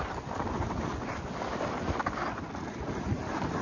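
Skis sliding and scraping over packed snow on a downhill run, with wind rushing over the phone's microphone as a steady, fluctuating noise.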